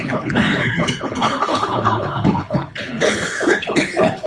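Dinner guests chuckling and murmuring in reaction to a punchline, with a short louder burst about three seconds in.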